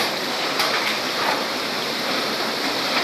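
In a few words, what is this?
river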